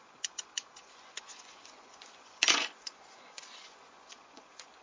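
Small plastic model parts and metal tweezers being handled: a run of sharp light clicks and taps, then one louder brief clatter about two and a half seconds in, then a few scattered ticks.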